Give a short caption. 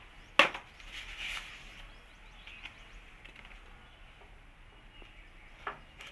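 A beard trimmer and its cardboard and paper packaging being handled by hand: soft rustling and scattered light clicks.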